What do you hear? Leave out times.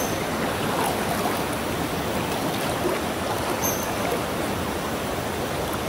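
Steady rush of flowing river water, with three brief, faint high chirps over it.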